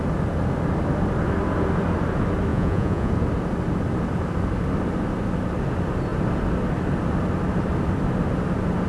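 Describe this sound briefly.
Yamaha MT-15's 155 cc single-cylinder engine running steadily in sixth gear at highway cruising speed, with no revving or gear changes, under a steady rush of wind and road noise.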